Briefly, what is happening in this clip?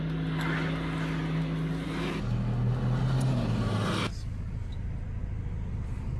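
A road vehicle's engine and road noise, a low steady hum that shifts pitch a couple of times.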